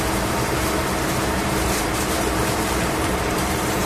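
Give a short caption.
A slice of pork steadily sizzling in a stainless steel frying pan, an even crackling hiss that does not change, over a constant low hum.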